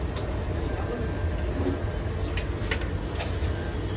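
Busy street ambience: a steady low traffic rumble, with a few sharp clicks about two and a half to three and a half seconds in.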